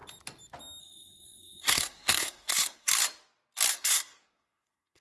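Cordless impact wrench with a 17 mm socket tightening the steering rod nut on a lawn tractor's front spindle arm. After a few clicks and a brief whir it hammers in six short bursts, four close together and then two more.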